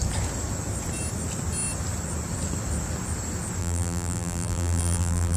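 Insects trilling steadily, a high even buzz with a faint regular pulse. A low rumble rises near the end.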